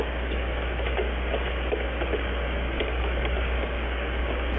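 Keystrokes on a computer keyboard, typing in quick irregular clicks, with a slightly louder pair of clicks near the end, over a faint steady low hum.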